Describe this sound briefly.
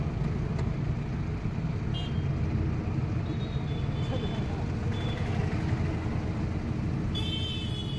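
Mahindra Novo 655 DI tractor's diesel engine, heard from the driver's seat.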